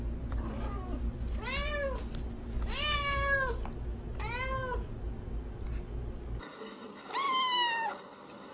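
A calico cat meowing four times over a low steady hum, then a kitten giving two higher-pitched meows.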